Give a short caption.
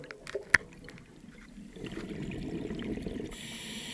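Scuba breathing heard through an underwater camera housing.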